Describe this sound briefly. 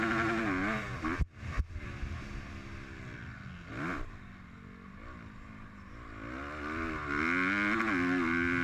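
Youth motocross dirt bike engine heard from on board the bike, its pitch rising and falling again and again as the throttle is worked around the track, with a few sharp knocks from the bike hitting bumps.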